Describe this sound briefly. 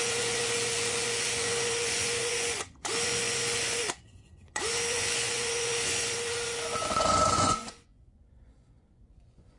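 Cordless drill with a spade bit drilling into the metal canister of an old car filter: three runs of a steady motor whine with short stops between, the cutting sound changing and getting louder just before the last run stops.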